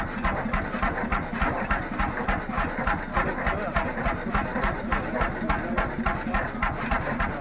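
1943 Bjørnevik 20 hp single-cylinder semi-diesel (hot-bulb) engine running steadily at idle, its firing strokes making an even beat of a few a second.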